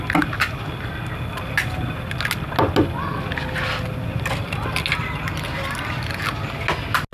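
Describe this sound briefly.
Raw eggs being cracked open by hand over a metal tray of beef chunks: sharp clicks of eggshell breaking, in small clusters of two or three.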